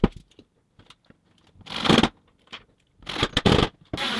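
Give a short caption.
About six short bursts of scraping and clattering as metal power distribution blocks and their screws are handled and fastened onto a plastic mounting board, with silent gaps between them.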